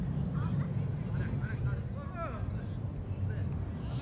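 Children's high-pitched shouts and calls during a youth football game, several short cries scattered through, over a steady low rumble.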